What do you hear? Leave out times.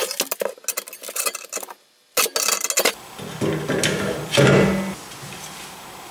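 Scattered light clicks and taps of metal against plastic as a machined aluminium pin is worked into a white plastic baby-gate hinge.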